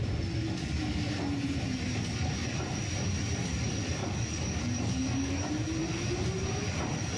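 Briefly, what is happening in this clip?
PS Waverley's triple-expansion steam engine running at sea speed.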